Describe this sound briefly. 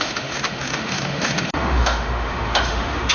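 Hand ratchet wrench clicking rapidly as it runs down the nut on a car's new upper control arm ball joint at the steering knuckle.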